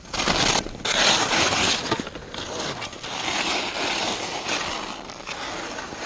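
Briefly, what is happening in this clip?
Skis sliding and scraping over snow on a downhill run.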